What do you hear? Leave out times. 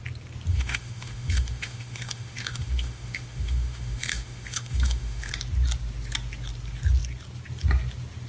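A cat chewing and crunching up a large insect.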